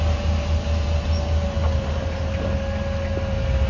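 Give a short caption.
Heavy diesel earthmoving machinery running under load: a deep engine rumble with a steady high whine that wavers slightly in pitch.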